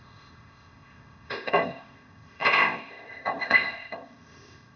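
Metal lathe tailstock parts, a hand wheel and a graduated collar, clinking and knocking together as they are handled, in three short bursts of clatter with a brief metallic ring, about one and a half, two and a half and three and a half seconds in.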